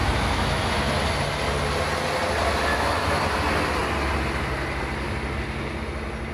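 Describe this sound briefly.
Diesel engines of a three-unit Siemens Desiro DMU train running with a steady low hum as the train pulls away.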